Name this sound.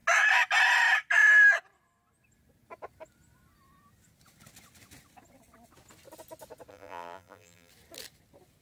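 rooster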